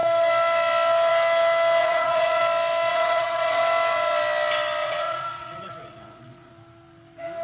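CNC router spindle carving a wooden cylinder turning on a 4-axis rotary: a high, steady whine with the hiss of the bit cutting wood. It eases off about five and a half seconds in and cuts in again, quieter, about two seconds later.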